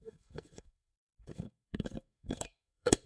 20180428 Opening and closing a small, metal coffee canister
can, canister, container, Foley, handling-noise, metal, metallic, onesoundperday2018, tin